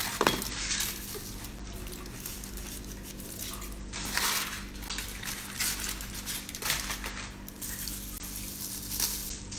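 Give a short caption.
Aluminium foil and plastic cling film crinkling and rustling as they are cut and peeled off a chicken roulade by hand.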